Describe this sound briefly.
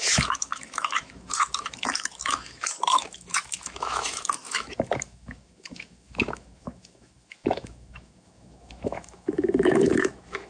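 Close-miked biting and chewing of fresh strawberries with whipped cream: wet, crisp bites and mouth sounds in clusters separated by short pauses.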